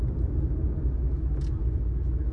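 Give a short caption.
Cabin noise of an Airbus A350-900 taxiing after landing: a steady low rumble from the engines at idle and the aircraft rolling along the taxiway, slowly easing, with a few faint clicks.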